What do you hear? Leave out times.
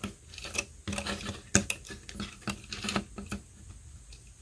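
Plastic Lego pieces being handled and pressed together: irregular light clicks and rattles.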